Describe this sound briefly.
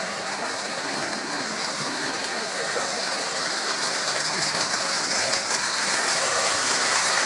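Electric O-gauge model train running on its track.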